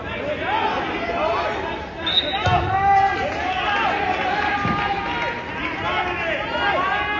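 Indistinct voices of several people talking at once in a gym, with a few dull thumps, the loudest right at the start.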